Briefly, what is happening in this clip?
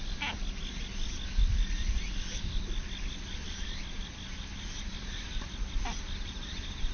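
Summer insects chirring steadily, one with a fast, even pulsing call and a thin high buzz above it, over low rumbling noise and a few short chirps.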